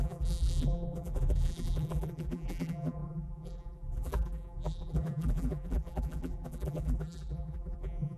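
Typing on a computer keyboard: a quick, uneven run of keystrokes, with short pauses between bursts.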